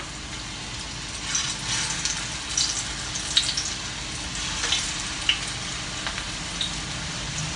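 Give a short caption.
Ripe plantain slices sizzling with a fine crackle as they fry in hot oil in a skillet, with several sharp clicks of metal tongs against the pan as the slices are laid in.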